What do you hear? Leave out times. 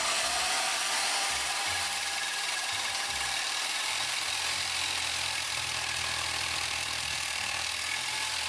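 Electric drill converted into a cutter with a cutting disc, running at full speed and grinding through a thick iron bar.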